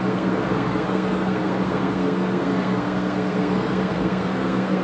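Aquarium pump running with a steady hum over an even hiss of moving water and air.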